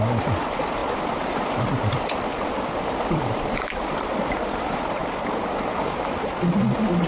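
Shallow stream running steadily over stones, an even rushing of water. A single sharp click sounds about three and a half seconds in.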